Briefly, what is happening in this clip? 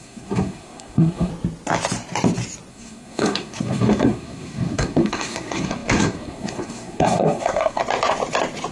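Unboxing handling noise: a small speaker, its cardboard box and paper manual being picked up and moved, with irregular clicks, knocks and rustling.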